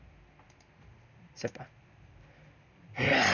Witch Attack
Scary, Attack, Witch